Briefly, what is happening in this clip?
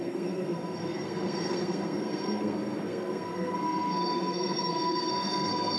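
Tank cars of a Norfolk Southern oil train rolling past, their wheels squealing over the steady noise of the rolling train: one steady squeal throughout.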